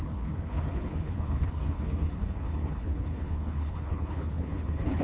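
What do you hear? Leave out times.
Running noise heard inside a JR West 225 series 100-subseries motor car, fitted with a Toshiba IGBT VVVF inverter, travelling at speed.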